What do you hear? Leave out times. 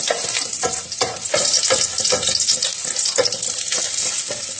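Chopped shallots sizzling in hot cooking oil in a stainless steel pot, with wooden chopsticks stirring them and clicking against the pot.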